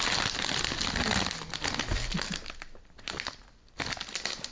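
A bag of Walkers Sensations crisps crinkling as it is handled, loudest in the first moment, with a short lull about three seconds in.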